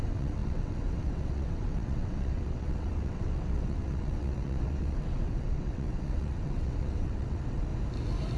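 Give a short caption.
Steady cabin noise inside an Airbus A321 airliner descending to land: a loud, even, low rumble of airflow and engines. Three brief faint higher sounds rise over it.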